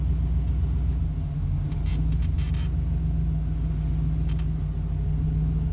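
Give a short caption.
Engine of a Factory Five '33 Ford hot rod roadster running as it drives, heard from its open cockpit.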